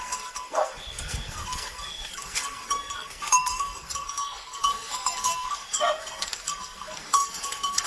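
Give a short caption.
Goats feeding on hung corn stalks: leaves rustle and crackle as they are pulled and torn, with goat bleats now and then. A steady high tone runs underneath.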